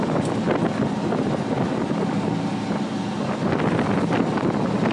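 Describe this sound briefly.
Fishing boat (bangka) engine running with a steady low hum under wind buffeting the microphone and the wash of the sea.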